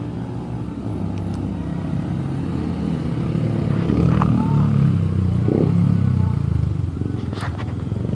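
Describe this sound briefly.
A motor vehicle's engine passing by.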